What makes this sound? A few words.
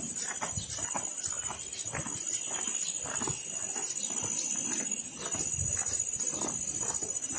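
footsteps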